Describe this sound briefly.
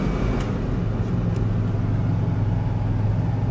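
Road vehicle engine running under a steady load on a long downhill, heard from inside a vehicle with road rumble.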